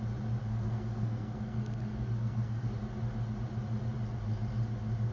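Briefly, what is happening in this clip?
Custom 1940s Chevrolet pickup truck's engine idling steadily, a low, even hum that does not change.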